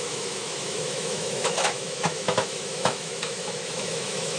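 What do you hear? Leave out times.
Pumpkin cubes sizzling steadily in a wok while a metal spatula stirs them.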